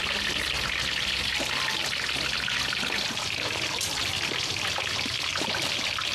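Water splashing and trickling in a metal bowl as leafy greens are rinsed by hand, a steady run of small splashes and drips.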